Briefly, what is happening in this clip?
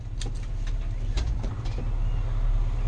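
Fire engine's diesel engine running under way, heard from inside the cab as a loud, steady, deep rumble.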